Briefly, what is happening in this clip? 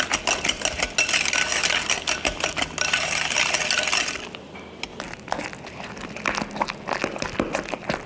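Wire whisk beating a soft creamed butter mixture in a glass bowl.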